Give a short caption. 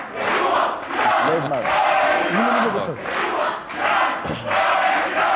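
A studio audience chanting in rhythm.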